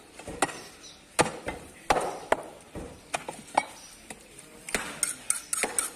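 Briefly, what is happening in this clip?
Butchering on a wooden chopping block.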